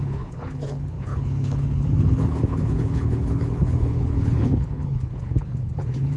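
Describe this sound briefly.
Lifted Toyota 4Runner's engine running under load while crawling up a steep rock climb. The revs rise and fall, with scattered knocks from the rock.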